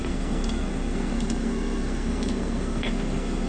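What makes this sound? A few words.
mouse click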